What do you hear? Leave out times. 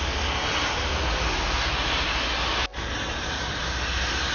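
Cutting torch running with a steady hiss and rush as it burns through rusted, seized shock absorber bolts on a semi truck's rear axle.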